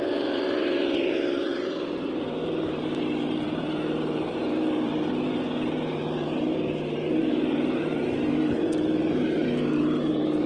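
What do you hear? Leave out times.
Radio-controlled scale crawler truck driving: a steady engine-like drone with a higher whine above it that rises and falls with the throttle, and a few short knocks.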